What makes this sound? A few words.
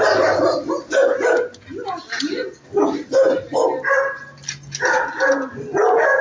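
dog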